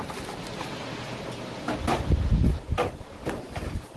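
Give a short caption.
Knocks and clunks of a metal rack-mount karaoke processor being handled and set down on top of a power amplifier.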